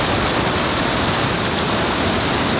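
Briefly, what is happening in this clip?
Light rain falling.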